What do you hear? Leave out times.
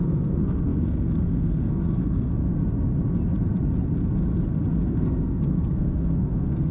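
Airbus A330-300 taking off, heard from a window seat inside the cabin: the engines' steady, loud rumble at takeoff power with a faint steady whine above it, through the takeoff roll and climb-out.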